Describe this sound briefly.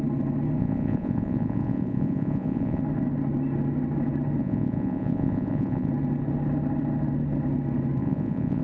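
T-72 tank's V12 diesel engine running as the tank drives forward, heard from on the hull. Its low note steps up and down between two pitches.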